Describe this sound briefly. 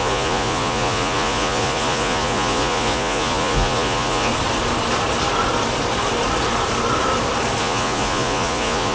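Chicken thighs cooking in a pan of sauce on a gas stove, giving a steady sizzle and bubble.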